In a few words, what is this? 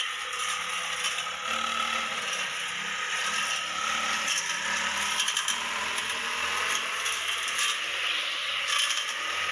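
brush cutter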